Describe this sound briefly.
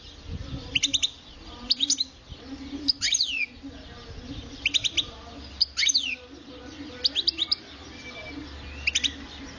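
Young captive European goldfinch (chardonneret) singing: short, sharp high notes, many sliding quickly down in pitch, repeated throughout with brief pauses between phrases.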